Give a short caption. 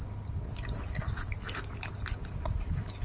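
Cats eating dry kibble from a bowl: a quick, irregular run of crisp crunches as they chew.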